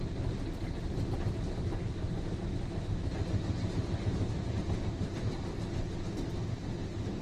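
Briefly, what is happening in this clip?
Albach Diamant 2000 wood chipper running under load, chipping softwood logs: a dense, continuous mechanical rumble heard from the operator's cab.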